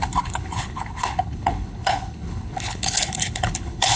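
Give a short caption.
Acrylic lantern panels being handled and slotted together: irregular clicks, taps and short scrapes of hard plastic against plastic.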